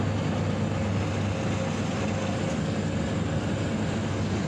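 Engine and cutter of a self-propelled grass-cutting machine running steadily while it mows, heard from inside the cab: an even drone with a faint steady whine.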